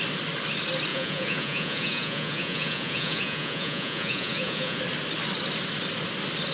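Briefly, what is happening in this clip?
Open-air bush ambience: a steady hiss with birds chirping.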